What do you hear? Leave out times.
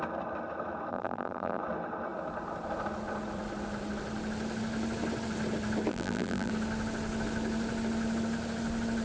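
7¼-inch-gauge miniature live steam train running along the track: a steady mechanical rumble and clatter of wheels and running gear.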